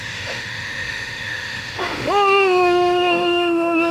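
A person's voice letting out one long, held wail: it starts about halfway through with a short upward swoop, then stays at one steady pitch.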